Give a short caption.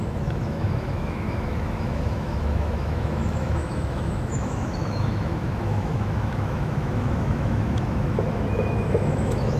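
Steady low outdoor rumble of the kind distant traffic makes.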